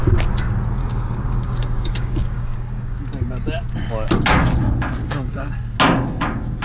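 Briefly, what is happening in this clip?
Ratchet strap being worked to tie a car down on a trailer: irregular metal clicks and clanks.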